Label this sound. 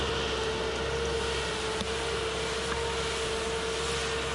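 skidder engine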